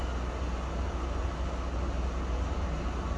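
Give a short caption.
Local train running on the rails with a steady low rumble.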